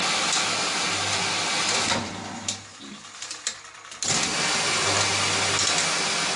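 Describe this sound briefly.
Miele WS 5406 washing machine filling.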